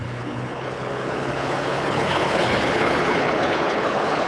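Articulated fuel tanker lorry driving past: its diesel engine note and tyre noise build up as it approaches, peak as it passes close about three seconds in, then begin to fade.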